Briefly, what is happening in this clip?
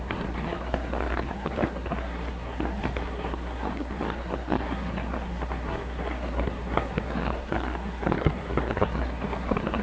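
Surface crackle and a steady low mains hum from an old film soundtrack, with scattered irregular clicks and pops over a stretch without speech.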